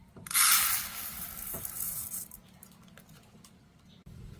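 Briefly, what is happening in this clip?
Dry rice grains poured into a stainless steel pot.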